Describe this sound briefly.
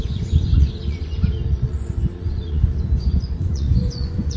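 Wind buffeting the microphone in uneven gusts, with small birds chirping and singing in the background.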